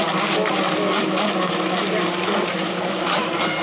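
Electric model racing boats running at speed, their motors making a steady, high buzzing drone.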